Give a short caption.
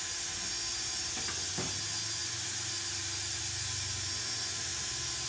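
Cordless drill spinning a ball screw, driving the gantry nut along the screw. It runs steadily, smoothly and without binding.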